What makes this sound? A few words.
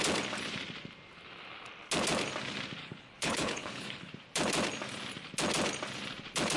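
machine gun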